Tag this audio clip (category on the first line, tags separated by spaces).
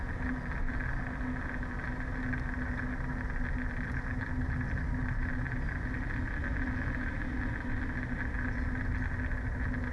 Soundscapes > Nature
Dendrophone field-recording phenological-recording alice-holt-forest natural-soundscape nature sound-installation data-to-sound modified-soundscape artistic-intervention